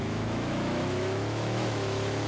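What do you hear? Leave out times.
Twin-turbo 522 cubic-inch big-block Chevy V8 heard from inside the car.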